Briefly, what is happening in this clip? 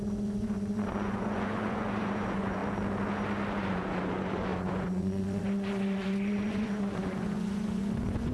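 Brushless motors and propellers of an F330 quadcopter whining steadily, heard from its onboard camera, the pitch drifting slightly with throttle.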